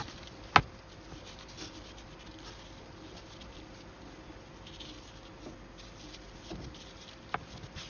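Gloved hands rubbing salt into a slab of pork belly on a bamboo cutting board: soft rustling of the plastic gloves against the meat, with a few sharp ticks, the loudest about half a second in and two more near the end.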